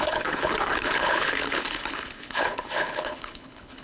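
Crispy fried tater tots sliding off a metal sheet pan and tumbling into a paper takeout tray, a dense rattling clatter for the first two seconds or so. A few lighter taps and rustles follow as the tots settle and are pushed into a pile by hand.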